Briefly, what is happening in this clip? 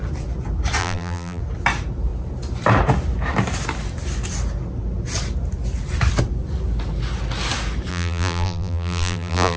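Padded bubble mailers, clear plastic sleeves and paper envelopes being handled on a desk: repeated rustling and crinkling with short scrapes and taps.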